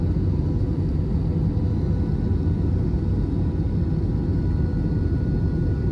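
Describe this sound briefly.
Steady cabin noise inside an Airbus A320-216 airliner.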